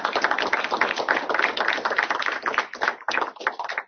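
Small audience applauding, the clapping thinning out to a few last claps and stopping near the end.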